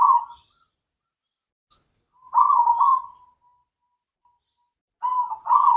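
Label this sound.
zebra dove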